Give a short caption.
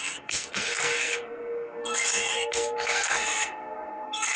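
CRT-571 card dispenser running its motorised feed in a repeated cycle.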